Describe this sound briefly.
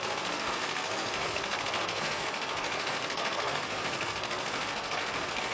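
Fahr vintage tractor's engine running steadily under load on a dynamometer test bench, with a fast, even rattle of firing strokes.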